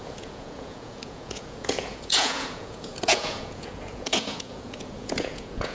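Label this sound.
packing tape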